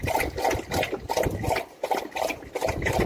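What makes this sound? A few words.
dog drinking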